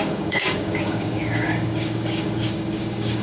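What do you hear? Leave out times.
Steel cylinder-head studs clinking against each other and the iron engine block as they are handled and set in.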